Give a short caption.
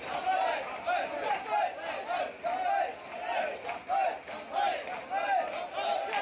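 A large crowd of men shouting together in a fast, steady chant.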